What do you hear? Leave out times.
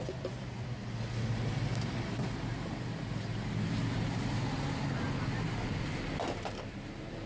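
Metal spatulas scraping and tapping on a steel cold pan as rolled ice cream base is spread and chopped.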